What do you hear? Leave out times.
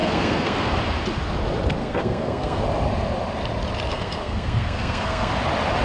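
Surf washing on a sand beach, with wind buffeting the microphone and a few brief clicks.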